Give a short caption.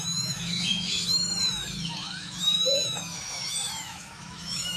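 Young kittens mewing.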